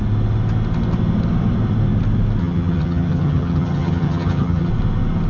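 Box truck driving at highway speed, heard from inside the cab: a steady low engine drone with road and wind noise, and a few light clicks.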